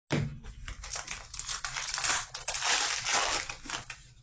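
Wrapper of a Panini Optic basketball card pack being torn open and crumpled, a dense crinkling that is loudest around three seconds in and then dies away.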